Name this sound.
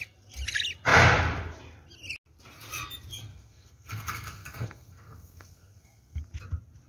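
budgie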